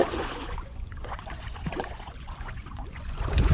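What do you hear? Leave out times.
A hooked redfish splashing at the surface beside a kayak in a series of brief splashes.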